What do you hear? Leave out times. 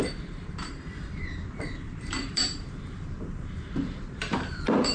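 An electric chain hoist is handled on a wooden workbench, with light metallic clinks from its hook and chain.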